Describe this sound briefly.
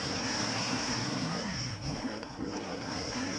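Racing jet ski engine running at high revs under the rush of water spray and wind, heard from on board. The engine pitch falls and climbs again several times in the later part as the throttle is eased and reopened.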